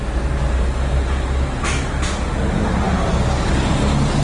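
A motor vehicle engine idling: a steady low rumble with a faint hum, and two short hisses about two seconds in.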